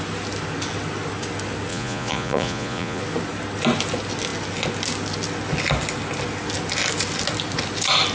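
Metal knife and fork cutting a cheese-topped baked pork portion on a ceramic plate: several sharp clicks and scrapes of cutlery against the plate, the loudest about eight seconds in, over a faint steady hum.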